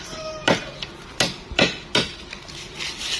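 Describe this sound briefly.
Machete blade chopping at a thin bamboo cane, trimming off its side shoots.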